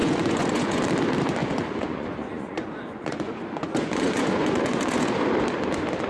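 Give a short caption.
Aerial fireworks display.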